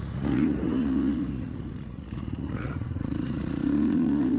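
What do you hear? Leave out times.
KTM 350 SX-F single-cylinder four-stroke motocross engine heard up close from the rider's position, revving up and down again and again as the throttle is worked and gears change around a dirt track.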